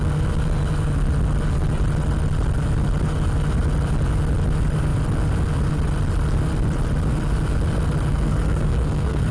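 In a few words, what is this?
drone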